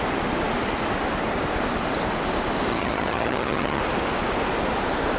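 Steady rush of a shallow river running over a rocky bed.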